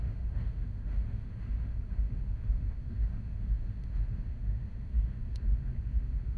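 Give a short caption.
Freight train boxcars rolling past on the tracks: a steady low rumble.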